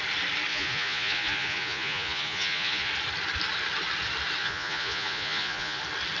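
Cream-marinated chicken boti on skewers sizzling steadily as they fry in a lightly oiled pan.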